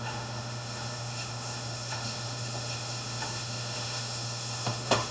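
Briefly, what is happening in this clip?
Minced garlic and green onion whites frying in oil in a nonstick wok, sizzling, over a steady low hum.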